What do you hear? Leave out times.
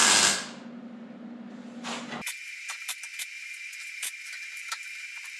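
MIG welding on the steel frame.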